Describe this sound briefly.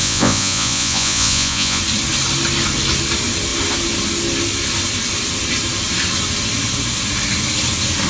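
Running water, a steady hissing rush.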